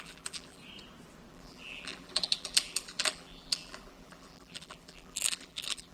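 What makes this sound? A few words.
hand handling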